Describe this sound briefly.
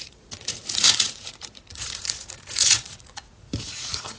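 Stickers being peeled off their backing sheets and paper planner pages being handled and slid around, in short rustling, tearing bursts with a few sharper clicks, separated by quiet pauses.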